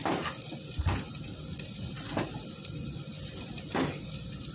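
Chef's knife slicing a tomato and knocking on a cutting board: four separate knocks at uneven intervals, the first and last the loudest.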